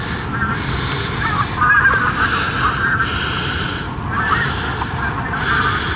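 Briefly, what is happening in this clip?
A flock of wild geese calling in flight, many overlapping calls at once.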